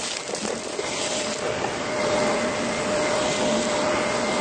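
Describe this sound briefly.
Vacuum cleaner running over rugs and carpet, sucking up scattered glitter and bits of debris, with a steady whine over its rushing air.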